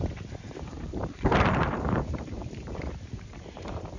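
Wind buffeting a phone's microphone, a constant low rumble with one stronger gust about one and a half seconds in.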